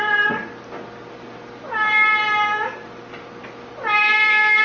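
Domestic cat meowing three times, each a long, steady-pitched meow about two seconds apart, dipping slightly at the end, as it waits to be fed.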